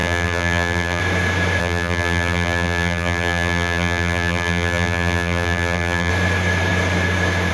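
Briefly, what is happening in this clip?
Steady low machine hum with a thin high whine held over it, unchanging throughout.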